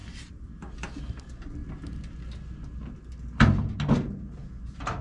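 Steel butterfly hood panel of a 1948 Diamond T truck being lifted open: a loud metal clunk a little past halfway, then two lighter knocks.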